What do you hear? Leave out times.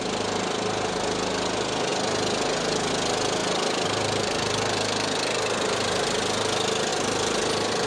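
Riding lawn tractor engines running steadily as the mowers drive along in a race, with a steady whine over the engine note.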